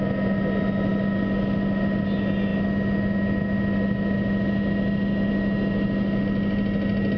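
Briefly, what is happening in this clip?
Helicopter cabin noise in flight: a steady drone with a strong low hum and a fainter high whine.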